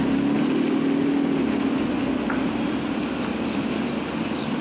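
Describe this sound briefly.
A car driving away along a wet street.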